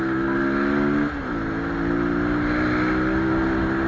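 Motorcycle engine and exhaust running at steady revs while riding, with a brief dip in pitch a little over a second in before it holds steady again.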